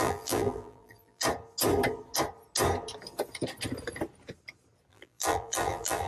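Hammer blows driving an alignment pin into an M5OD transmission shifter body, metal on metal with a short ring after each strike. The strikes come in uneven groups, stop for a second or so past the middle, then come quickly, about three a second, near the end.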